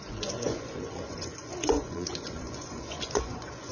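Kitchen tap running a thin stream into a stainless-steel bowl in the sink, with a few sharp knocks as a tumbler and a bottle brush are scrubbed against the bowl; the loudest knock comes about one and a half seconds in.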